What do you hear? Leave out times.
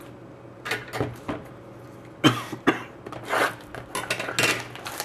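Scissors cutting open a cardboard trading-card box, with the box handled in the hands.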